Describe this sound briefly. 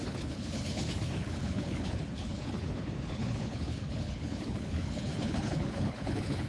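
Freight train passing close by: a locomotive's low drone builds as it approaches.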